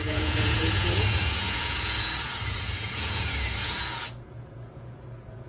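Cordless drill boring a dowel hole into the edge of a spalted maple board. The drill runs steadily under load for about four and a half seconds, then stops suddenly.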